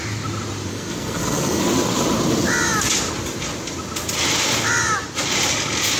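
A crow cawing three times, about two and a half seconds apart, over the scraping and rattling of long steel reinforcing bars being dragged off a pickup truck's load.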